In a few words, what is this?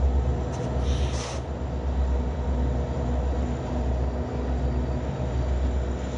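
freight train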